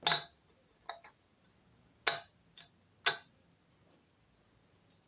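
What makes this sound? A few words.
tapping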